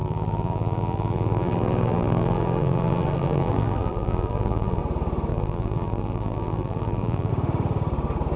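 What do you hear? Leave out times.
Royal Enfield Classic 500's single-cylinder engine running on a downhill ride, its note rising and falling with the throttle.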